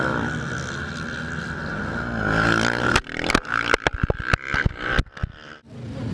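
Dirt-track racing motorcycle engines running hard. About three seconds in, a quick irregular string of sharp cracks and knocks begins and lasts for a few seconds.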